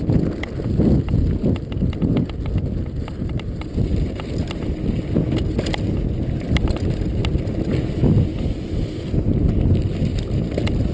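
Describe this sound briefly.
Norco Storm hardtail mountain bike running fast down dry dirt singletrack: its 26x2.5 Continental Mountain King tyres rumble over the ground and the bike rattles and clatters over bumps, with wind buffeting the microphone.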